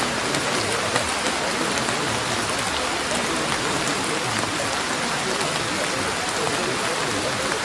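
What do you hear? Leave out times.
Steady recorded rain: an even hiss with faint scattered drop ticks, serving as the masking bed of a subliminal audio track.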